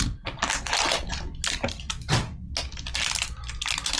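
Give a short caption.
Sealed wrapping on a pack of Upper Deck hockey trading cards being torn open and crinkled by hand: dense crackling and tearing.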